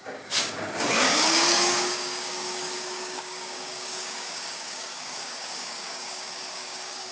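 Two short knocks, then a vacuum cleaner switched on about a second in: its motor rises in pitch up to speed and then runs steadily.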